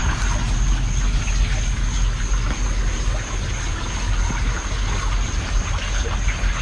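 Garden pond water trickling steadily, with a thin, steady high-pitched tone running above it.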